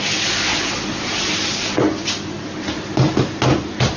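Gloved hands rubbing over floured croissant dough with a soft brushing hiss, then dull thumps as the palms pat and press the dough flat: one about two seconds in and a quick run of four or five near the end.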